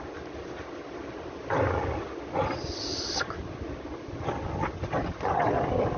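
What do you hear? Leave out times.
Pit bull puppy growling in repeated short bursts while tugging on a cloth hanging from a rope.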